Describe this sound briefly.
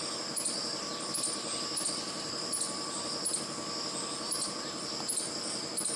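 Insects chirping.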